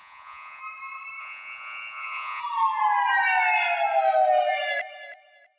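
An emergency vehicle siren wailing: one long tone that swells in and climbs slightly, then slides down in pitch as it gets louder, and cuts off abruptly about four and a half seconds in.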